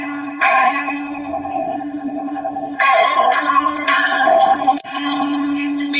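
Large brass Hindu temple bell rung by hand, its clapper struck against the rim several times. Each stroke rings out over a steady humming tone that carries on between strokes. The ringing drops out for a moment about five seconds in.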